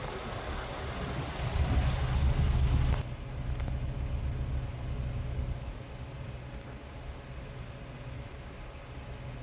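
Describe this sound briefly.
Diesel double-deck buses running in street traffic, with a low engine rumble that rises and falls.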